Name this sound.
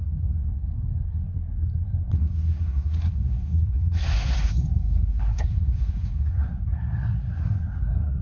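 rooster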